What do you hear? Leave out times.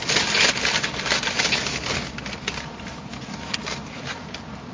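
Paper fast-food packaging rustling and crinkling as it is handled.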